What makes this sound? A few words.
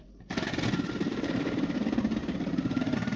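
food processor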